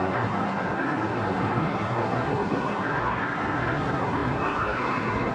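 Steady, loud city traffic noise with a siren wailing, its pitch gliding up and down about halfway through.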